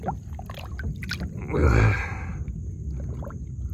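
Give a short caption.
Lake water splashing and gurgling as a released spotted bass kicks free of a hand at the surface.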